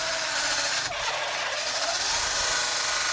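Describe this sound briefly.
Motor-driven circular saw bench ripping a hardwood log: a loud, noisy saw whine whose pitch sags and recovers as the blade is loaded by the cut.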